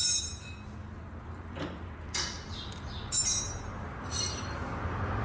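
Several light metallic clinks with a short ringing tail, spread a second or so apart: small metal clutch parts and tools being handled on a workbench.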